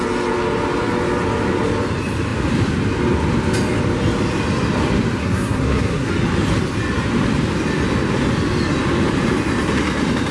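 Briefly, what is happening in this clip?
Freight trains rolling through a grade crossing, with wheels rumbling and clacking throughout.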